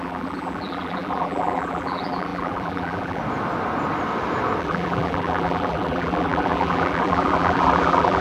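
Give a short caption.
A train running past close by.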